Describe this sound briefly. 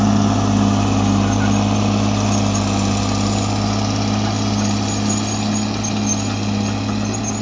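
Caterpillar D6R XL bulldozer's diesel engine running steadily while it works.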